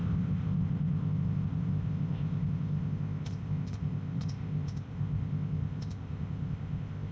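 A handful of sharp clicks from working a computer, several in quick pairs, in the middle of the stretch, over a steady low hum.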